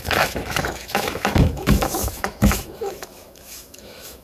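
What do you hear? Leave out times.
Paper being handled and cut with scissors: rustling and crinkling.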